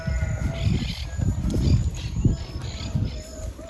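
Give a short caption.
A farm animal calling several times, with low rumbling noise underneath.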